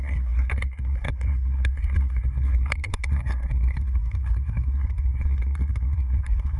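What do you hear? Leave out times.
Steady low rumble of a mountain bike rolling over grass, picked up by a handlebar-mounted action camera: wind buffeting and frame vibration on the microphone, with a few sharp knocks from bumps.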